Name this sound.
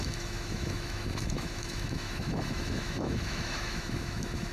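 car engine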